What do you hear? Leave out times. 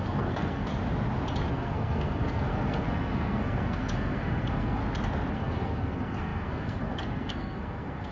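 A road vehicle passing.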